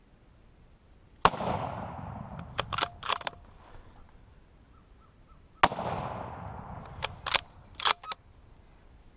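Two rifle shots from a Savage 110 .30-06 bolt-action rifle, about four and a half seconds apart, each echoing for about a second. A second or two after each shot comes a quick run of sharp metallic clicks as the bolt is worked to chamber the next round.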